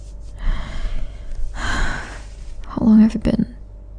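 A woman's close-miked breath, drawn in and let out as a sigh, followed about three seconds in by a short, soft voiced murmur.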